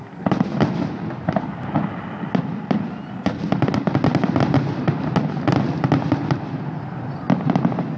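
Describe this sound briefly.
Aerial fireworks shells bursting: a series of sharp bangs and crackles over a steady low background noise.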